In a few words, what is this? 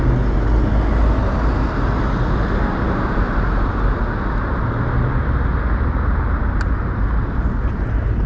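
siren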